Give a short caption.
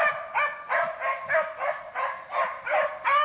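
Pack of beagles baying and yelping without pause, several voices overlapping: hounds giving tongue as they run a rabbit's scent trail.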